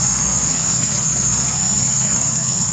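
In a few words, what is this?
insects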